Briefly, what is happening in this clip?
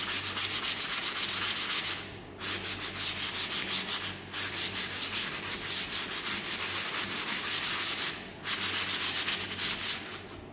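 A flat plywood part of a UGEARS wooden model kit being sanded by hand in rapid back-and-forth strokes.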